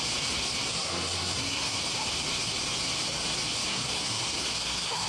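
Steady, even insect chorus droning without a break.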